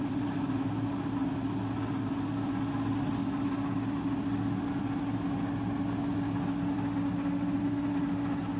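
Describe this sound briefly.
Sonalika DI 750 tractor's four-cylinder diesel engine running steadily under load while driving a straw reaper, heard as an even, unchanging machine drone with a strong steady hum.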